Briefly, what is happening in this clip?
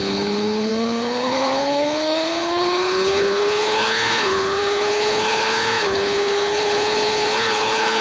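A 2014 BMW S1000RR's inline-four engine at racing speed, heard onboard.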